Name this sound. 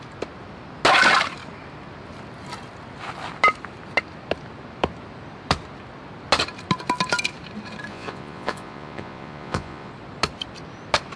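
knocks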